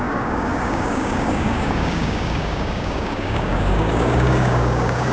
Berlin: Vermessungspunkt Maybachufer / Bürknerstraße - Klangvermessung Kreuzkölln ::: 28.02.2012 ::: 02:06
Berlin, Germany